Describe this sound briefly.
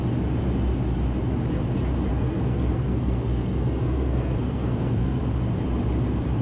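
Steady drone of a Bombardier Dash 8 Q400's turboprop engines and propellers heard from inside the passenger cabin, a constant low hum with rumble.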